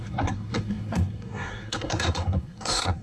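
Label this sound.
nut and bolt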